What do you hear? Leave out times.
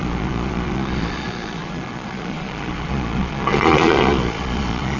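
Volvo EW205D wheeled material handler's diesel engine and hydraulics running steadily as the boom and grapple are worked.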